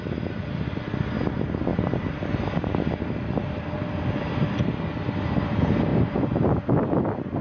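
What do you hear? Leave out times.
Boeing 747-400F freighter's four turbofan engines at high power during its take-off run: a steady rumbling noise with a faint steady whine, growing slightly louder.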